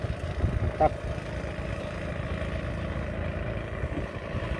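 A boat engine running steadily, a low even drone. A brief voice-like sound about a second in.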